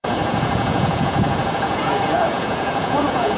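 Outdoor background hiss with faint, indistinct distant voices and a brief low bump about one and a half seconds in.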